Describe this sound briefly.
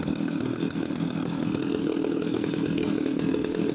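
Stihl 051AV two-stroke chainsaw running without cutting, just started.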